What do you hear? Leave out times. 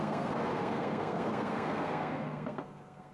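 A diesel limited-express train passing.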